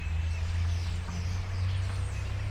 countless number of birds chirping in rushes around the pond right before sunset. (roland r-07)
wielkopolskie, Polska, 30 August 2019, 19:51